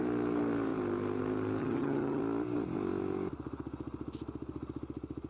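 Quad (ATV) engine running steadily under throttle, its pitch dipping and rising a little. About three seconds in, the throttle comes off and it drops to a quieter, evenly pulsing run.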